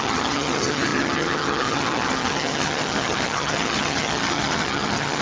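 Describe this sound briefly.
Steady rush of running and falling water.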